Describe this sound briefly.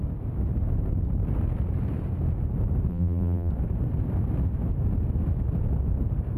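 Airflow in paraglider flight buffeting the microphone of a harness-mounted camera: a loud, steady low rumble of wind noise.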